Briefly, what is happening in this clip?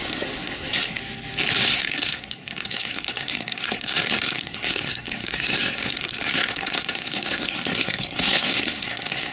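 Crinkly fabric cat tunnel rustling and crinkling as a cat scrambles and turns around inside it, on and off.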